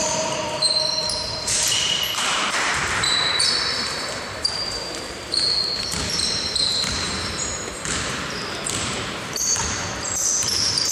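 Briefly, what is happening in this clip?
Sounds of an indoor basketball game in a reverberant sports hall: sneakers squeaking on the court floor, the ball bouncing, and players calling out to each other.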